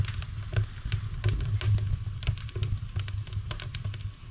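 Wood fire crackling in a wood stove: irregular sharp snaps, several a second, over a low steady rumble.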